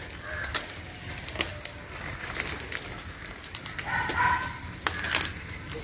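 Leaves rustling and small sharp snaps as green peppercorn spikes are plucked by hand from a pepper vine, with a bird calling briefly about three and a half seconds in.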